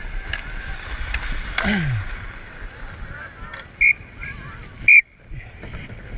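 Ice hockey referee's whistle: two short blasts about a second apart, the second the louder, stopping play. Before them, skates scraping on the ice and sticks clicking.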